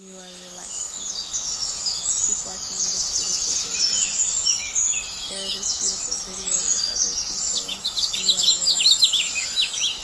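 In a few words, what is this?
birds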